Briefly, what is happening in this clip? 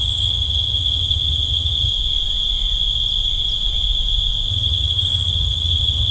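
Night insects trilling in one steady, high-pitched, unbroken drone, over a low rumble of handling noise.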